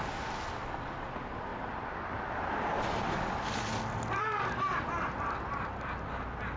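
A woman crying: breathy sobbing gasps, then a loud wavering wail about four seconds in that breaks into shorter sobs.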